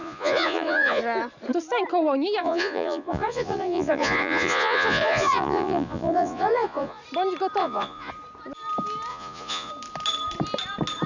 Wyspa Sobieszewska, Gdańsk, Poland - Wyspa Gra !
Nagranie zrealizowane przez Kamilę Staśko-Mazur podczas warsztatów w Szkole nr.25. Projekt Ucho w Wodzie
2 October 2015